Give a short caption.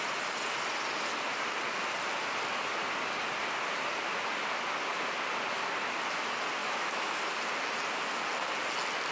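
Spinning fishing reel being cranked, its gears and anti-reverse pawl ticking, over a steady rushing hiss.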